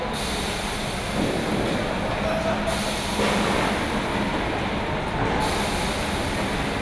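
Steady din of a car assembly line: machinery noise with a low, even hum underneath. A high hiss cuts in and out twice.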